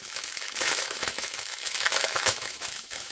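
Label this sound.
plastic packaging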